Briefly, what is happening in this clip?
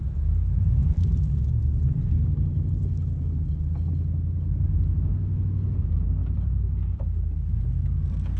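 Ford Expedition's V8 engine running under load through a low, steady rumble as the SUV climbs a dirt bank off-road.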